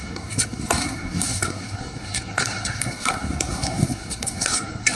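Pickleball rally: paddles striking the plastic ball in sharp pops, roughly one every second, with fainter clicks between.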